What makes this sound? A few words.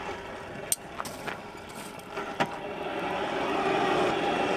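forge blower, hammer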